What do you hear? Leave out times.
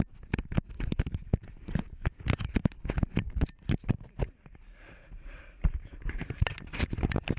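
Rapid knocking, scratching and scraping right on an action camera's housing as a puppy noses and paws at it, with a couple of short lulls.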